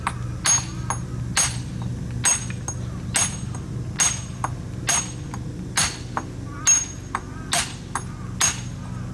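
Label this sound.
hammer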